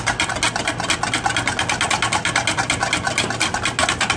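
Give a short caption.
Wire balloon whisk beating heavy cream by hand in a stainless steel bowl: a rapid, even rhythm of the wires tapping and scraping against the metal, kept up without a break as the cream is whipped toward stiff peaks.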